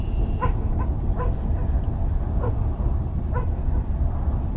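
A dog barking faintly, about six short barks at uneven intervals, over a steady low rumble.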